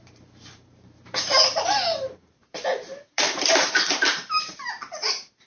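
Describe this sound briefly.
Toddler laughing hard in repeated fits, broken by short pauses.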